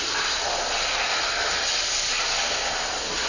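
A steady hiss, a little stronger through the middle.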